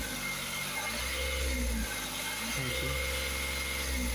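Ashok Leyland Dost's diesel engine idling unevenly, its low running sound swelling and dropping every second or so. This is the idle hunting noted just after the engine was rebuilt and its timing belt set.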